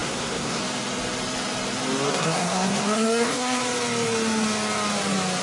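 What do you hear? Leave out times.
Lamborghini Murciélago's V12 engine idling steadily.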